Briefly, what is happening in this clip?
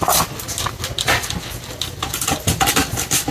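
Kittens playing with cat toys on carpet.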